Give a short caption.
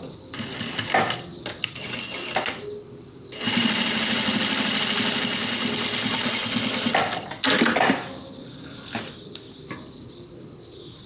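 Industrial single-needle sewing machine stitching the folded edge of a cloth face mask. It runs in a couple of short starts.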